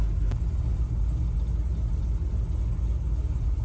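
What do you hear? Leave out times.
Chevrolet Nova's cammed engine running well at a slow cruise, a steady low rumble heard from inside the car's cabin.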